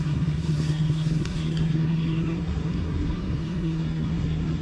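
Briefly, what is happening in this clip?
A steady low mechanical hum.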